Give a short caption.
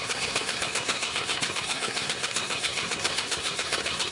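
Ford Ranger 4.0L V6 running with the number 4 spark plug out of its cylinder. The open plug hole blows out a rapid, even, loud popping on every compression stroke. It is a spark test on the misfiring cylinder, with the plug hanging on its wire and grounded to the AC compressor.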